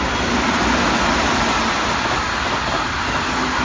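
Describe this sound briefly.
Keihan Railway limited express train passing at speed on the far track.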